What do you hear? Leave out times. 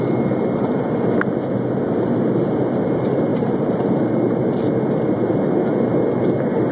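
Steady engine and airflow noise inside a passenger airliner's cabin during the climb after takeoff, with a couple of faint clicks.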